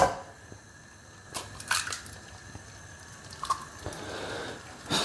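Eggs being cracked on the edge of a frying pan and dropped in: a few sharp cracks and clicks spread over several seconds.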